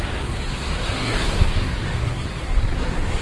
vancouver, nw marine drive, beach, wind + water
at the beach in cold windy autum afternoon, four tank ships ankering close by, the city in the far background, seagulls, sun dawn
soundmap international
social ambiences/ listen to the people - in & outdoor nearfield recordings